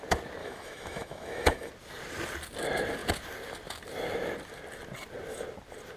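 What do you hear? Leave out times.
Ice axe and boots striking firm snow in a steep climb.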